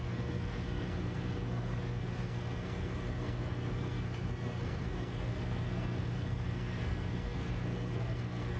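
Ship's machinery and ventilation hum: a loud, steady drone with a constant low tone that does not change.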